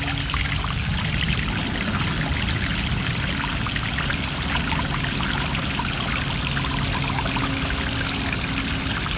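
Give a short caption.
Small backyard pond waterfall: water spilling over a rock ledge and splashing steadily into the pond, with a faint low hum underneath.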